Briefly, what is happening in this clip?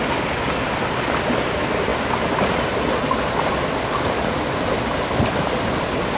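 Shallow rocky creek running over stones: a steady rush of water, with a few faint scattered ticks.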